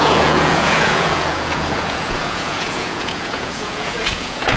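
Traffic noise that swells at the start and fades away, then a single sharp bang of a car door being shut near the end.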